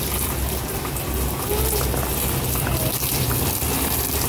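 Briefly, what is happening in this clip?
Water spraying steadily from a hand-held hose over potted orchids, falling on their leaves and pots, with a low rumble underneath.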